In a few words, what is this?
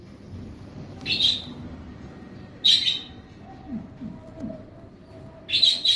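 parakeet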